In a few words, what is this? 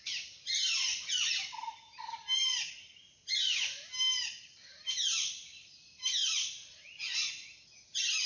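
bird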